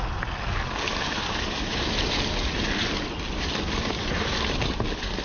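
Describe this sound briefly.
Mountain bike riding down a dirt trail: wind rushing and buffeting over the action camera's microphone, with the rolling noise of the tyres and a few light clicks and rattles from the bike.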